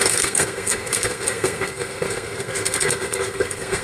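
Kittens suckling at their mother cat: irregular soft clicks and smacks, over a steady faint hum.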